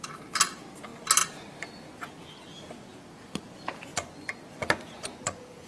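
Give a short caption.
Light metal clicks and taps of the fuel pump of an air-cooled diesel generator engine being handled and pushed back into place by hand.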